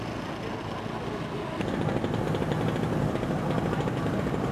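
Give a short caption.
Open-air market ambience: a steady hum of background noise and faint voices.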